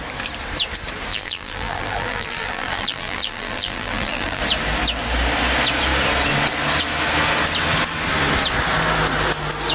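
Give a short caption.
Small songbirds chirping in short, frequent calls around a balcony seed feeder, with sharp clicks of beaks picking at sunflower seeds in the plastic tray.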